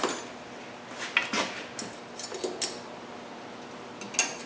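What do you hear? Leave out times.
A hand tool clinking and scraping against a Land Rover's rusty rear drum brake as the brake shoe adjuster on the backplate is worked: scattered metallic clicks.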